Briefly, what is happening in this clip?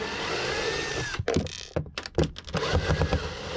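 Hands working on an old boat speaker to get at it: a run of knocks and clicks, with two stretches of scraping broken by short rising-and-falling squeaks.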